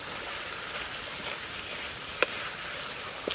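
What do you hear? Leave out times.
Stir-fry sizzling steadily in a wok, with a wooden spatula knocking and scraping against the pan several times.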